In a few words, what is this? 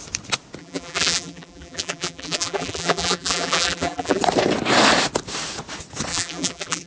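handling noise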